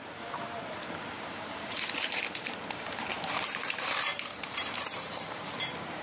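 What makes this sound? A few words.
chips pouring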